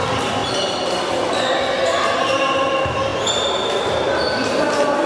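Floorball play on a sports-hall court: many short, high-pitched squeaks of players' shoes on the court floor, with clacks of sticks and the plastic ball, echoing in the large hall.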